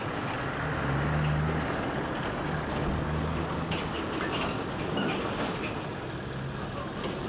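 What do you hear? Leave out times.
Heavy trucks running close by as they pull through a roadblock, a dense steady engine and road noise, with low voices talking over it during the first two thirds.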